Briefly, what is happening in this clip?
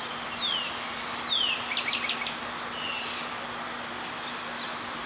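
Birds calling.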